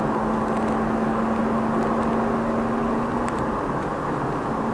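Steady road noise of a car moving along a highway, heard from inside the cabin: engine and tyres running at an even pace. A steady hum fades out about three seconds in.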